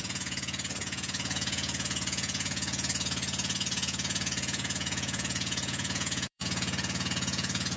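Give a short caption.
Engine of a motorized outrigger pump boat running steadily while the boat is underway, heard from on board as an even drone.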